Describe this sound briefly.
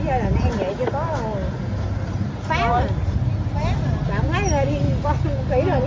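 Busy street-market ambience.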